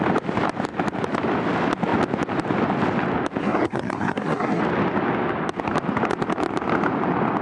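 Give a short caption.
Large fireworks display: a dense, continuous barrage of bangs and crackling shells.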